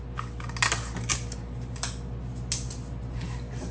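Adhesive tape being pulled from a desk tape dispenser, torn off and pressed onto aluminium sheet pans: scattered sharp clicks and light taps, most in the first three seconds, over a steady low hum.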